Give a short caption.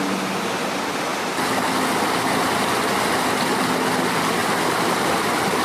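Water tumbling over rocks in a man-made, rock-lined stream and cascade.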